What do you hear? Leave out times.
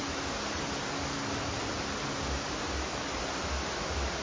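Steady rushing of a nearby river or stream, an even noise that does not change. Under it runs a faint, evenly spaced low beat.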